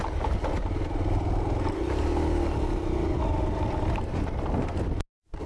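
Motorcycle engine running at a steady low riding speed on a dirt track, under a heavy low wind rumble on the microphone. The sound cuts out completely for a moment a little after five seconds in.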